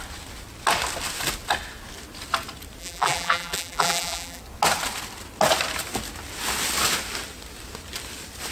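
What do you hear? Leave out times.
Small 600 g Urnieta forest axe chopping dead branch wood: about twenty sharp, single blows, irregularly spaced, some in quick runs of two or three, with pauses between runs.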